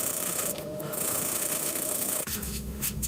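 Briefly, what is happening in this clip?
Abrasive pad rubbed by hand over a silver and African blackwood pencil barrel.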